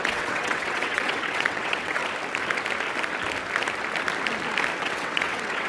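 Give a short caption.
Audience applauding.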